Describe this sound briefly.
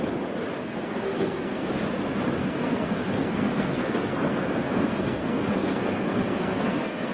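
Manifest freight train's boxcars and covered hoppers rolling past at close range: a loud, steady rumble and clatter of steel wheels on the rails.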